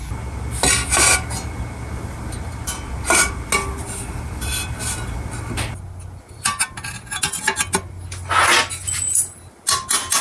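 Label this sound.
hammer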